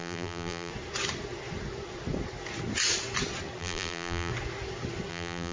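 Sig Sauer P320 pistol clicking as it is taken apart: its slide and takedown parts give a few sharp metallic clicks, the loudest about three seconds in with lighter ones just after. A steady low hum runs underneath.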